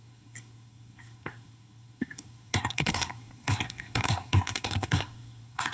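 Typing on a computer keyboard: a few scattered key clicks, then a quick run of keystrokes from about three seconds in, a brief pause, and a few more keystrokes near the end.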